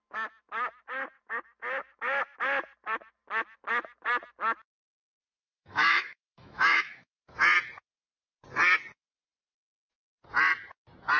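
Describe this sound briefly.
Mallard ducks quacking: quick runs of short, harsh quacks, broken by a pause.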